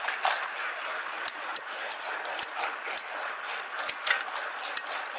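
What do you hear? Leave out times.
Mountain bike rolling along at speed: a steady rush of tyre and riding noise, broken by frequent sharp clicks and rattles from the bike.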